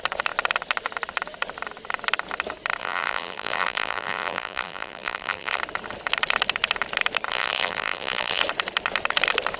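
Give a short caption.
Continuous rattling and clattering from a cyclocross bike and its seat-mounted camera jolting over bumpy grass, with indistinct voices from the surrounding riders and spectators.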